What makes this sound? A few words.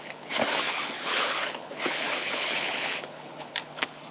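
drawer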